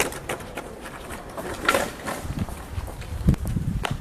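Skateboard rolling on asphalt: a series of sharp clacks and knocks from the board and wheels, with a low rumble of the wheels on the pavement in the second half.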